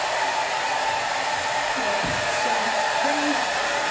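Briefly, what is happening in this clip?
Handheld hair dryer running steadily, its air blown against a freshly painted canvas to dry wet acrylic layers.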